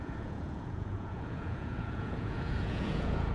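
Street traffic: a steady low rumble of engines, with a vehicle passing close that swells to its loudest about two and a half seconds in and then fades.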